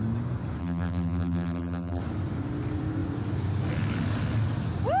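Lifted Jeep Cherokee XJ's engine running and revving up and down as it climbs the dirt mounds of a tough-truck course. About four and a half seconds in, a loud high-pitched tone rises quickly and then holds steady over the engine.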